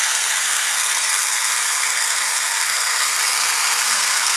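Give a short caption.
Lux Modellbau model track-cleaning and rail-grinding wagons running past, their small electric motors spinning the cleaning and grinding heads with a steady whirring rattle.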